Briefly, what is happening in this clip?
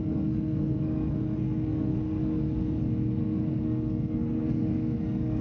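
Jet airliner's engines at high thrust during the takeoff roll, heard from inside the cabin: a loud, steady roar over a low runway rumble, with a steady hum running through it.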